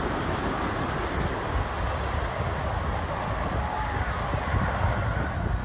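Jet airliner engine noise from a four-engine Airbus A380 landing on the runway: a steady, broad rumble that gets a little louder near the end.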